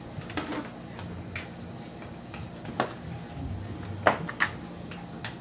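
A few scattered light clicks and taps from a drill and its bits being handled as the drill bit is taken out of the drill, over a faint steady hum.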